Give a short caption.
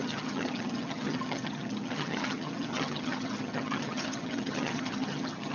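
Magic Chef 20-pound washer agitating during its rinse, water sloshing and swishing in the tub over a steady hum.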